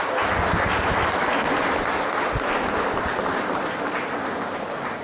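Hall audience applauding, a dense patter of many hands clapping that fades gradually toward the end.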